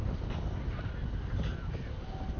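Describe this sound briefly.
Wind buffeting a camera microphone in paraglider flight: a steady low rumble that swells and eases.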